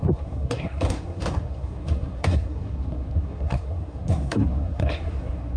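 Footsteps going down wooden stairs: a series of irregular knocks and thuds, about one or two a second, over a low steady rumble.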